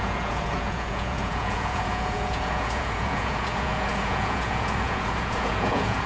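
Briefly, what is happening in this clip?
JR West 223 series 2000 electric multiple unit running steadily, heard from inside a motor car: an even rumble of wheels on rail with a faint steady whine from the Hitachi IGBT-inverter traction motors.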